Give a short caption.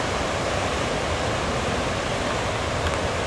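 The swollen Delaware River in flood, its fast floodwater rushing past as a steady, even noise.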